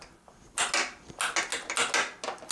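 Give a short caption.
Metal clicking and clacking from a 1973 Gottlieb High Hand pinball machine's flipper mechanism, the solenoid plunger and flipper crank worked back and forth by hand in quick irregular strokes to check the link between them for play.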